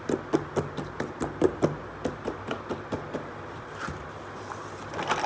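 Fingertips tapping quickly on a cardboard toy box, about five taps a second. About four and a half seconds in, a short scraping rustle as the cardboard lid slides off.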